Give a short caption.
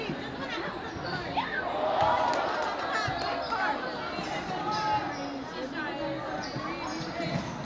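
Basketball bouncing on a hardwood gym floor during play, a scatter of sharp knocks echoing around a large gym, over the chatter and voices of the crowd.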